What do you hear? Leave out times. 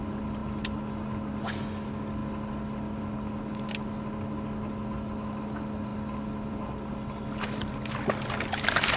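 Electric boat motor running with a steady hum over water noise.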